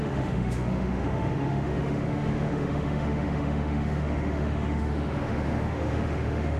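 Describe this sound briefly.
Inside a Volvo B10BLE single-deck bus on the move: its diesel engine running steadily, the pitch rising and falling several times as the bus speeds up and slows.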